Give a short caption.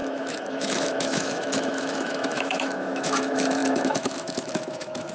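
Kitchen handling sounds while making roti: plastic sheeting crinkling and rustling around the dough, with many sharp clicks and clinks of utensils and the pan.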